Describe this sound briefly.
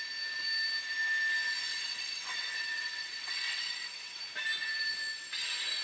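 Covered grain hopper cars rolling through a curve, their wheels squealing in several high, steady tones that come and go over the rumble and clatter of wheels on rail.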